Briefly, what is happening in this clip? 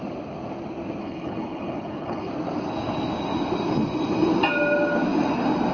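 Alstom Citadis light-rail tram passing close by, its running noise of steel wheels on rails and traction equipment growing louder as it approaches and goes past.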